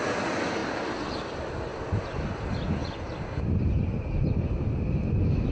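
Airport ambience: jet aircraft engines running out on the apron, with wind buffeting the microphone. The low, gusty rumble grows stronger about two-thirds of the way through.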